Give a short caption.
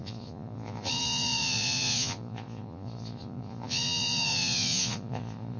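Small cordless power driver running screws into an RC crawler's wheel hub.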